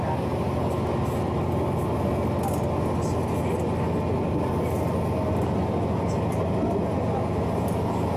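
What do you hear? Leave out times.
Diesel railcar engine under load as the train pulls away from a station and gathers speed, heard from inside the car: a steady drone whose pitch slowly rises.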